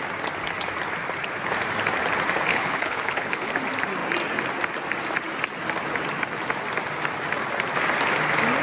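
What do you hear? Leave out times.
Audience applause.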